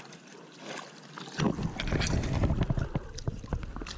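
Wire-mesh fish basket being hauled up out of the water beside a kayak, with knocks and clicks of handling and dripping water. A sharp knock comes about one and a half seconds in, and from then on a low wind rumble sits on the microphone.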